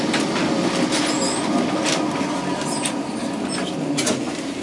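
Old Lisbon tram running along its street track: a steady rumble of motor and wheels on the rails, with occasional sharp clicks and rattles.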